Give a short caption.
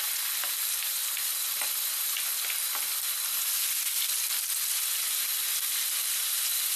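Butter, water and chopped shallot sizzling at the boil in a frying pan as sliced mushrooms are tipped in and stirred with a silicone spatula: a steady hiss with scattered small pops and clicks.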